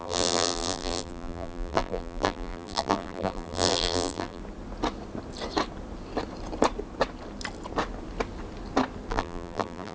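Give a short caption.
A person chewing and biting crunchy vegetables and mushrooms close to the microphone: many small crisp crunches and mouth sounds, with a few short, louder hisses in between.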